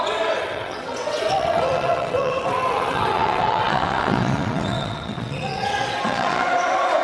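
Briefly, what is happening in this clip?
Gymnasium game noise at a basketball game: many voices from players, benches and crowd echoing in the hall, with a basketball bouncing on the hardwood floor.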